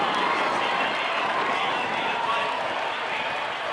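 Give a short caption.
Racetrack grandstand crowd cheering and yelling while a horse race is run. It builds to its loudest as the field comes down the stretch.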